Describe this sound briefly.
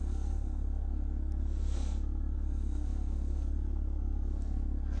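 Motorcycle engine running at a steady idle, a constant low rumble with no revving.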